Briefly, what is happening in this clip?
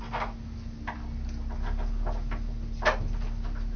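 A few scattered light knocks and bumps as a hardwood bed frame's rails and posts are handled.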